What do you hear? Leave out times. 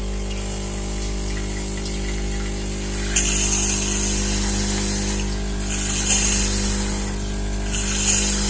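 De'Longhi pump espresso machine running a citric acid descaling flush: its vibratory pump hums steadily while the solution is pushed through, with several short hissing spurts of water and steam.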